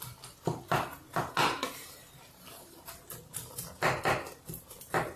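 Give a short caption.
Wooden spatula knocking and scraping against a frying pan as goat offal, tomatoes and onion are mashed and cut up in it. Irregular sharp taps, often several in quick succession.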